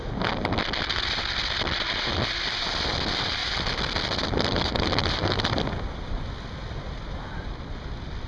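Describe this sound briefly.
Wind rushing over the microphone of a camera carried on a paraglider in flight.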